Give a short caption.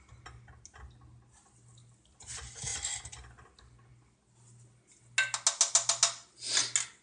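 Sugar being scooped with a measuring cup and poured into a small saucepan of hot water.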